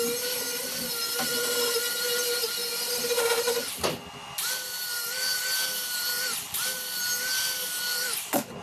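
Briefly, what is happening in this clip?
Small right-angle grinder with a sanding disc running at high speed against the plasma-cut edges of 3/16" mild steel bar, dressing and deburring them.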